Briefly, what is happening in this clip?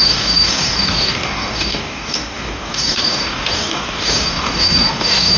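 Model train rolling past: a faint mechanical whir with the wheels clicking and rattling over the track, and a few sharper clicks, as the locomotive and a string of double-stack container cars go by.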